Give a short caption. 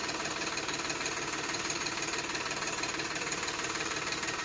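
Farmtrac 60 tractor's three-cylinder diesel engine running steadily as the tractor drives along, a loud, rapid, even clatter heard from the driver's seat.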